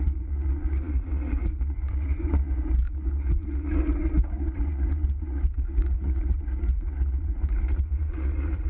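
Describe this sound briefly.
Steady rush and rumble of a road bicycle ridden fast on concrete, heavy wind buffeting on the bike-mounted camera's microphone over the hum of the tyres.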